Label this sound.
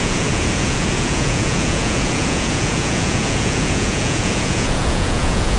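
pink noise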